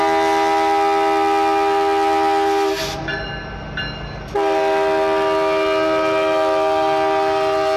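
Locomotive air horn of a Union Pacific intermodal train sounding a long, steady multi-note chord. It breaks off about two and a half seconds in for a second and a half, leaving the low noise of the passing train, then sounds again.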